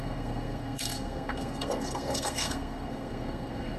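Small hand tools and parts being handled inside an open laptop: one sharp click about a second in, then a short run of small clicks and scrapes, over a steady low hum.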